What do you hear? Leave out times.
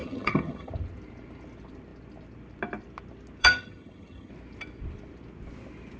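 Chicken nihari being ladled from the pot into a ceramic serving dish: thick gravy pouring, with a ladle clinking against the dish and pot a few times.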